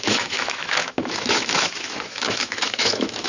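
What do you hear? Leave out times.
Paper packaging crinkling and rustling in irregular crackles as hands open a gift box and dig through the wrapping inside.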